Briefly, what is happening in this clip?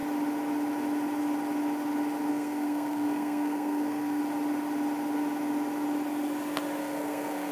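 Indesit Innex BWE91484 washing machine in its final spin at full speed, set to 1400 rpm.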